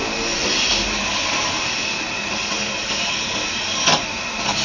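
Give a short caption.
Wood lathe running while a hand-held turning chisel cuts into a spinning wooden table leg, scraping off shavings in repeated spells of louder cutting.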